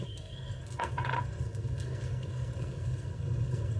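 Cumin seeds sizzling faintly in hot oil in a kadai, with faint scattered crackles over a low steady hum. A utensil knocks and clatters against the pan about a second in.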